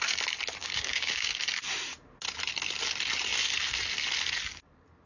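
Plastic wrapping being peeled and crinkled off a Mini Brands toy capsule ball, in two long stretches with a short break about two seconds in; it stops about four and a half seconds in.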